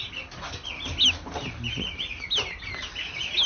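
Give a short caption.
A flock of young Plymouth Rock and Orpington chickens peeping continuously, many short high chirps overlapping one another, with a couple of brief rustles.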